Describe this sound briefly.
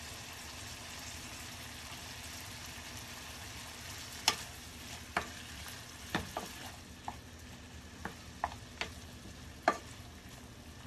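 Mushrooms and their butter sauce sizzling softly in a frying pan as a wooden spatula stirs them.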